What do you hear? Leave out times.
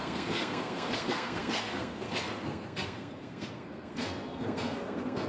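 Double-stack container train's well cars rolling past at close range: a steady rumble of steel wheels on rail, broken by many sharp clacks as the wheels cross rail joints.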